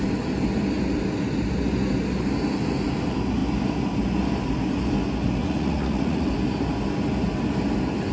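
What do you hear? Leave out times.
JCB backhoe loader's diesel engine running steadily under load while the backhoe arm digs soil, a constant engine drone.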